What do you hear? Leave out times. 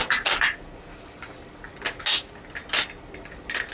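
Clicks and clinks of small metal parts of a gas blowback airsoft rifle being handled and fitted.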